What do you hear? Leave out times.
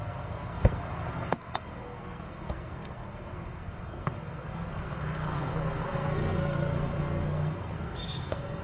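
Cleaver chopping into the husk of a young green coconut.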